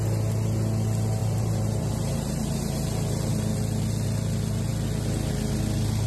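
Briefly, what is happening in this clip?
Toro Proline 60-inch mower's engine running steadily, driving its blower attachment as it picks up leaves into the collection bucket.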